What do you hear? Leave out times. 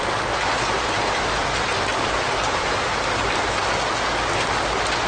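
Steady rain falling: a dense, even patter of drops with a low rumble underneath.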